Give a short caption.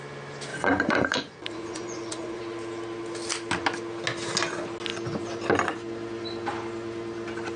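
Hand marking-out on pine boards: a metal speed square, pencil and marking gauge clicking and knocking against the timber and the bench, with some scratching as lines are drawn and scribed.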